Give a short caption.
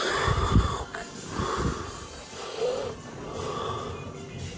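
Phone camera being handled and set down on a table.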